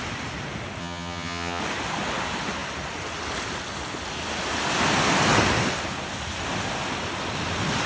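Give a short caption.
Small sea waves breaking and washing up a sandy beach.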